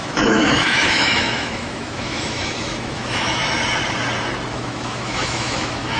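A man breathing hard through the nose and mouth. There is one loud, forceful breath about half a second in, then four softer ones spaced a second or two apart.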